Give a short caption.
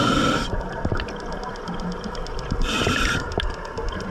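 Underwater scuba breathing through a regulator.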